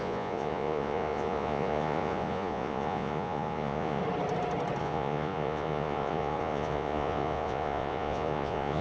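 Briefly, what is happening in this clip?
M35A2 2½-ton military cargo truck driving at steady road speed, heard from inside its cab: its multifuel turbo-diesel and drivetrain running loudly and evenly under tyre and road noise, with a constant whine.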